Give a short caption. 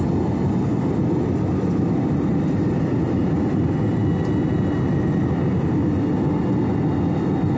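Steady in-flight cabin noise of an Airbus A321, its engines and the airflow over the fuselage making an even, unbroken low drone.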